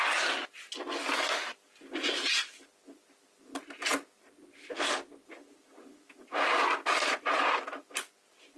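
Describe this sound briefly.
Small magnetic balls clicking and rattling against each other and the tabletop as strands are laid out and snapped together into a flat sheet.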